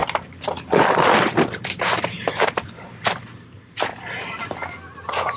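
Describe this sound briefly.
Footsteps crunching through fresh snow, an irregular run of crisp crackling steps.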